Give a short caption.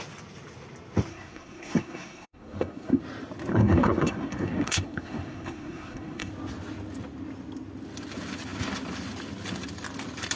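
Campfire embers crackling with sharp metallic clinks as a steel rod is poked and scraped through the glowing coals.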